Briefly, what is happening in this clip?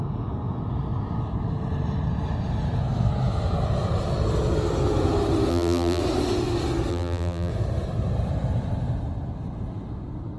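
Airbus A330-243's twin Rolls-Royce Trent 700 turbofans passing by on approach with the gear down.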